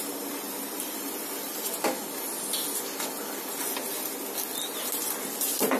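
Stuffed potato paratha frying in a nonstick pan on a gas burner, a steady low hiss, with a metal spatula clicking against the pan once about one and a half seconds in and a few times near the end.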